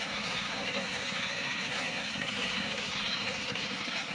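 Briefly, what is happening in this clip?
Single-cylinder diesel engine of a two-wheel hand tractor running steadily under load as its cage wheels churn through a flooded rice paddy.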